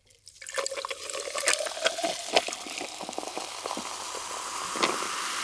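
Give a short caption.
Dark fizzy soda poured from a plastic bottle over ice into a glass jar mug. It fizzes with a steady hiss, and the pitch of the pour rises as the jar fills. After the fizz dies down, a run of loud gulps follows as it is drunk.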